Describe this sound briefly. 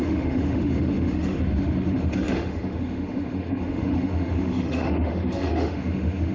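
Train wheels running on track: a steady low rumble.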